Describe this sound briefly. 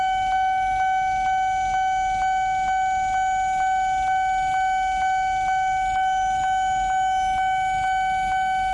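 Railway level-crossing warning bell sounding continuously: one steady ringing tone, pulsing in evenly repeating strokes, the signal that a train is approaching and the barriers are down.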